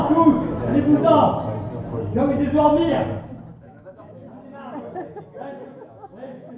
Lodève, France - y en a marre du jazz